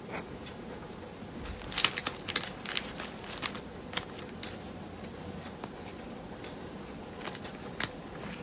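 Spring roll wrapper sheets being peeled apart off a stack in their plastic package: faint, scattered crackles and rustles, bunched in two spells, over a low steady room hum.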